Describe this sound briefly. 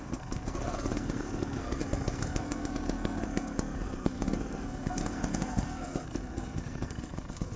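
Trials motorcycle engine running while riding, its revs rising and falling with the throttle.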